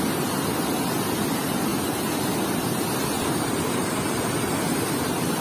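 Water gushing through a dam sluice gate and churning into white water: a loud, steady rush.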